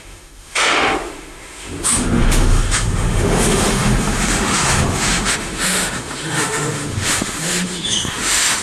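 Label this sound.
elevator door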